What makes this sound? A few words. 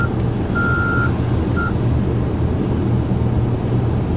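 back-up alarm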